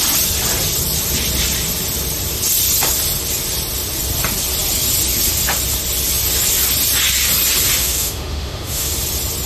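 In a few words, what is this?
spray gun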